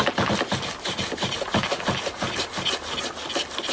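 An M1 chamber brush is scrubbed quickly back and forth inside an M1 Garand rifle's chamber, its bristles rasping against the steel. The strokes come several a second and grow fainter toward the end.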